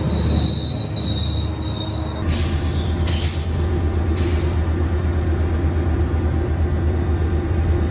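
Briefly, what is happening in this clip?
Metrolink passenger train pulling into the station, growing louder as it nears. Its steel wheels click over the rails and squeal in high tones as the bilevel coaches roll past under braking.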